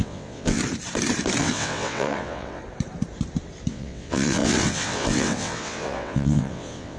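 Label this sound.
firework cake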